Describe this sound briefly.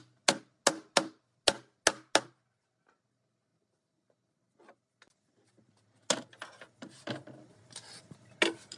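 Wood and tools being worked.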